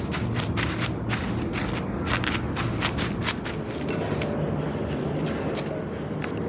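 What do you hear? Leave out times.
Kitchen food-preparation handling sounds.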